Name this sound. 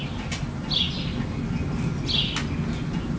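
bird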